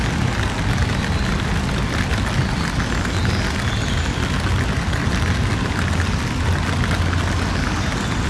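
Steady rain falling on pavement: an even hiss dotted with fine drop crackles, over a low steady rumble.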